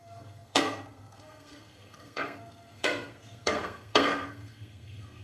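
Perforated metal skimmer spoon stirring whole spices in oil in an aluminium kadhai, knocking against the pan five times at uneven intervals, each clink ringing briefly.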